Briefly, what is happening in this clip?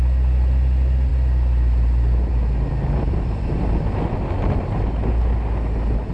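Off-road vehicle's engine running at low speed while crawling a rough wooded dirt trail, its low hum shifting pitch up and down several times as the throttle changes.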